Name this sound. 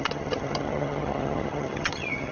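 ambience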